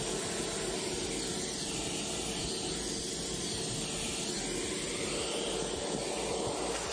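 Corded vacuum cleaner switched on: its motor spins up with a rising whine, then runs steadily with a rush of suction as the hose nozzle vacuums a car's interior.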